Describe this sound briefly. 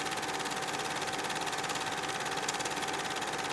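A steady mechanical whir with a constant pitched hum, holding the same level without a break.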